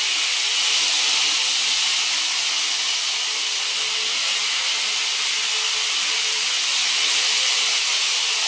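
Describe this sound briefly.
Model Shinkansen trains running on a plastic elevated slab-track viaduct: a steady rolling hiss with a faint motor hum that comes and goes as the trains pass.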